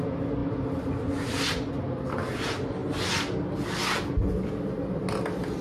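Four soft scuffing sounds, then a low thump about four and a half seconds in, over a steady low hum: someone moving about on a laminate floor, hiding plastic Easter eggs.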